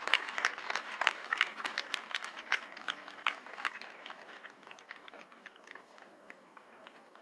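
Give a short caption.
Stadium spectators clapping in support of an injured batter walking off after a pitch struck his helmet.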